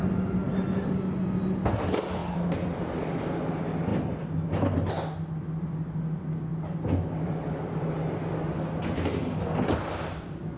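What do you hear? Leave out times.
Alstom Citadis tram's traction drive whining down in pitch as the tram brakes, sliding lower quickly as it comes to a stop.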